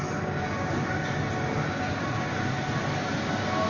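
A 550-ton servo-driven hydraulic injection moulding machine running, giving a steady mechanical hum with a few faint steady tones and no distinct knocks.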